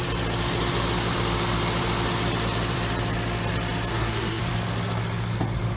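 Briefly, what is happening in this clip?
Massey Ferguson 35's petrol/TVO engine running steadily, heard close up from the seat.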